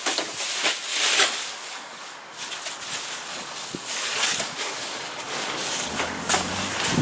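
Sheet of foil bubble-wrap insulation rustling and crinkling as it is lifted, turned and shaken out, in irregular bursts.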